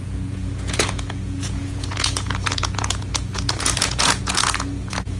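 Thin plastic bag crinkling in irregular bursts as it is handled and pulled off a foam squishy toy, busiest in the second half.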